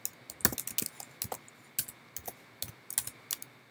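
Typing on a computer keyboard: a string of light, unevenly spaced keystrokes as a terminal command is typed.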